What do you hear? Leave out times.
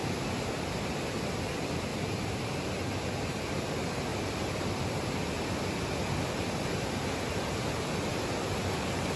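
Wide, low waterfall cascading over broad rock ledges: a steady, unbroken rush of falling water.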